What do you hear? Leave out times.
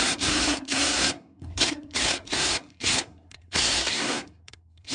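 Cordless drill spinning a socket extension to drive an M6x1 bolt into a freshly tapped hole.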